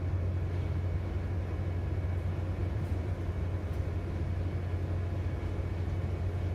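Steady low hum of a container ship's engines and machinery, with a few faint steady higher tones above it.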